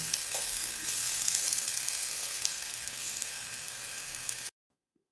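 Chopped onions, garlic, ginger and cashews sizzling in oil in a non-stick pan as they are stirred with a silicone spatula, the onions well browned. The steady sizzle cuts off suddenly near the end.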